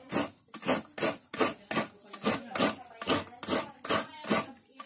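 Coconut half scraped against the serrated metal blade of a wooden coconut grater (kudkuran), grating fresh coconut meat. The rasping strokes come in a steady rhythm, about two to three a second.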